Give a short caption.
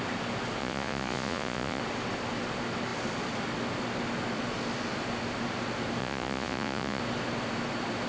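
Steady air noise with a low hum, from room fans running.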